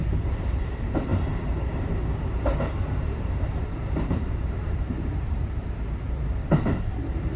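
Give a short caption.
JR West 221 series electric train running at steady speed, heard from inside the carriage: a continuous low rumble.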